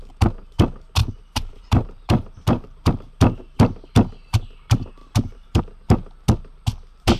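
Stone mortar and pestle pounding garlic cloves and chilies: steady, evenly spaced strikes, about two and a half a second.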